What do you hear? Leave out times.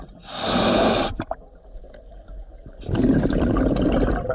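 Scuba regulator breathing underwater: hissing inhalations through the regulator alternating with rumbling, gurgling bursts of exhaled bubbles, in a slow repeating cycle of several breaths.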